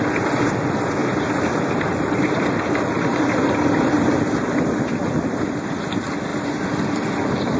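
A boat's engine running steadily with a constant rush of water and ice as it moves through broken plate ice, with light crackling of ice pieces.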